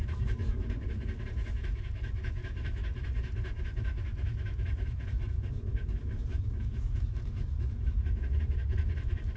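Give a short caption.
Nursing mother dog panting steadily.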